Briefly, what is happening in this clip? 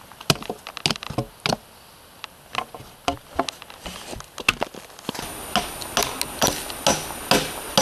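Scattered light knocks and taps of a hammer working wood chips out of a chainsawed notch in a log.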